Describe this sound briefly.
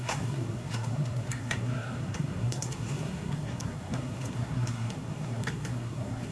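Small clicks and light rustles of adhesive tape and a flat ribbon cable being handled and fitted into a circuit-board connector.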